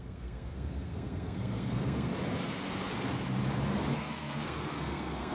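Dodge Stealth twin turbo's 3.0 L V6 running as the car drives toward the listener, its sound growing louder and echoing off the concrete of a parking garage. A high thin whistle cuts in twice, about two and a half and four seconds in.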